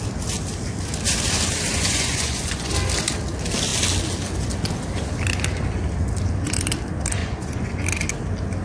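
Cats crunching dry kibble: irregular crisp crunches and clicks over a low steady rumble.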